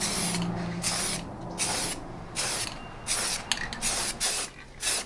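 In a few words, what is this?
spray paint can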